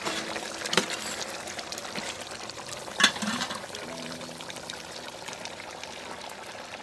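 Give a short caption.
Chicken curry boiling and bubbling in a metal pot.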